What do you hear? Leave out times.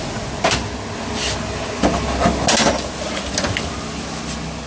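Plastic covers and latches of a Kyocera FS-6525 MFP photocopier being opened and handled: scattered clicks and knocks.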